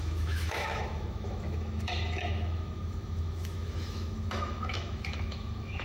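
A few light clicks and knocks of handling over a low steady hum, then a sharp click near the end as a power adapter plug is pushed into a wall socket.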